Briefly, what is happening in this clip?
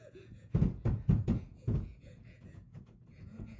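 Knocking or banging on a door: two runs of quick, heavy knocks, about five strikes each.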